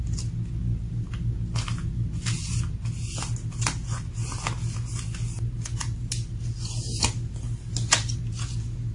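Paper handled close to the microphone: crisp rustling and short tearing sounds as a printed picture is torn along its edge, then smoothed onto a scrapbook page.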